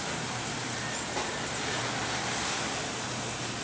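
Steady beach ambience of wind and surf, an even rushing noise with a low steady hum underneath.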